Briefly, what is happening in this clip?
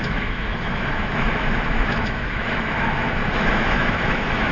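Steady wind buffeting on a bicycle-mounted camera's microphone while riding, mixed with road rumble and the noise of surrounding car traffic, with faint light ticks now and then.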